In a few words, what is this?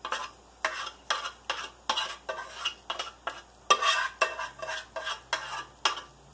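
spoon on pot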